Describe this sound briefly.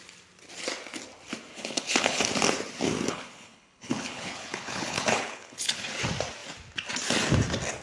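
Clear plastic wrapping on a parcel being crinkled and brown packing tape being pulled and torn off by hand.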